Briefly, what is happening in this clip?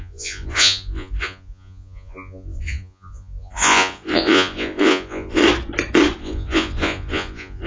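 Close-miked crunching and chewing of Maltesers, chocolate-coated malted milk balls. It comes in several bouts, each opening with louder crunches and trailing into quicker, softer chewing clicks.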